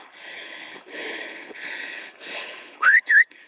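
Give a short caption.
Hard, heavy breathing.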